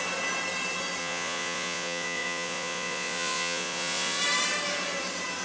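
WLtoys V939 Ladybird mini quadcopter's four small motors and propellers whining in flight. The pitch rises and falls as the throttle changes, with a louder, higher swell about three and a half to four and a half seconds in.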